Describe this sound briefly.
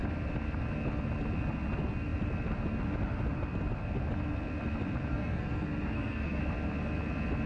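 Ultralight aircraft's pusher engine and propeller running steadily at cruise power, with wind rushing over the microphone.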